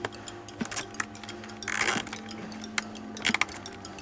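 Light clicks and scraping of plastic parts being handled and pressed into place on the underside of an Electrolux upright vacuum's power head, with a brief scrape about two seconds in and a quick run of clicks past three seconds.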